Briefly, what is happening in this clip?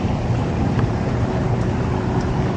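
Steady outdoor background noise: a low rumble and hiss like wind on the microphone.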